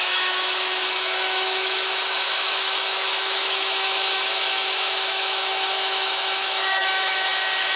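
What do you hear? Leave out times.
Hand-held electric wood router running at full speed with a steady high whine as it makes a pass cutting a spline slot in a chair leg through a guide jig.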